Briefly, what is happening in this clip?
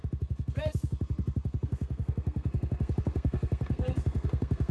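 Yamaha R15's single-cylinder engine idling through an aftermarket truck-style 'suos' exhaust.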